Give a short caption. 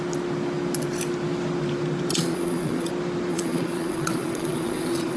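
Scattered light clicks of a metal fork working noodles in a plastic bowl and of eating.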